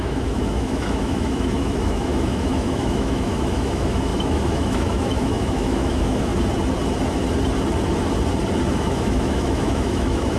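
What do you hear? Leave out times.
Steady road noise inside a car's cabin at highway speed: tyre and engine drone, heaviest in the low end.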